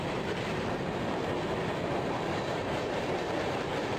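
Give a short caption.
Freight train of covered hopper cars rolling steadily past at close range: the continuous noise of steel wheels running on the rails, without pause.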